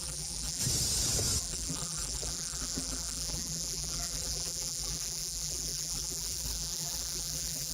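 Steady, high-pitched insect chorus, with faint short chirps scattered through it.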